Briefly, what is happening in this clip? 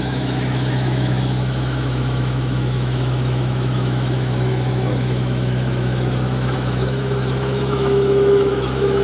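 Kubota DC105X combine harvester's diesel engine running steadily as the tracked machine drives along, with a crisp exhaust note.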